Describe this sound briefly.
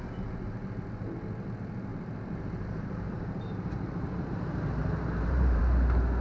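Samsung top-loading washing machine on its spin (dryer) cycle: the motor and drum spin with a steady hum and whir.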